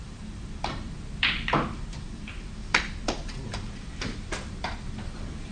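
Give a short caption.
Snooker balls clicking: the cue tip strikes the cue ball.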